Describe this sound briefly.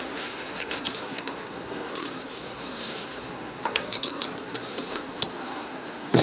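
Heavy printed paper being folded and creased by hand into an envelope: soft rustling and crinkling with scattered light taps and clicks.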